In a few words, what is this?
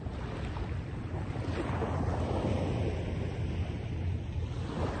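wind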